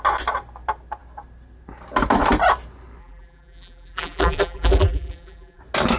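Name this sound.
desoldering pump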